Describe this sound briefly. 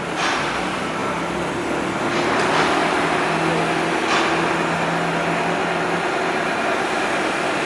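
Construction-site and city noise: a steady hum of engines and machinery.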